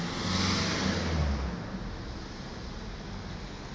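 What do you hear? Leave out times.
A motor vehicle drives past close by.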